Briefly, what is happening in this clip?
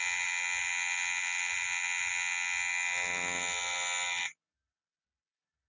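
Coil tattoo machine buzzing steadily while its needle inks a line into the skin of a forearm.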